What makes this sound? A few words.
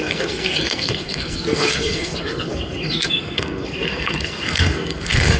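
fishing reel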